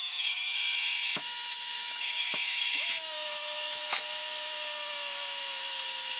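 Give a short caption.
Lathe spinning a clear perspex (acrylic) cylinder while a hand-held turning tool cuts it into shape, peeling off plastic shavings. The cutting comes as two spells of hissing scrape over the machine's steady hum.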